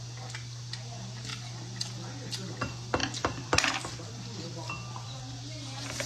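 Eating sounds: a person biting and chewing food, with scattered short clicks and smacks, bunched about three to four seconds in and again near the end. A steady low hum runs underneath.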